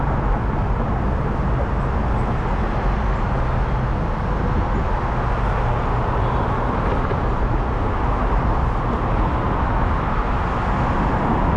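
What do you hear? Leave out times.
City street traffic heard from a moving bicycle: a steady wash of road noise.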